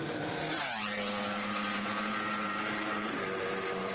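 Racing superbikes going flat out past the microphone: about a second in one passes with a sharp drop in engine pitch, its high engine note holding steady as it pulls away. Another bike passes with the same pitch drop near the end.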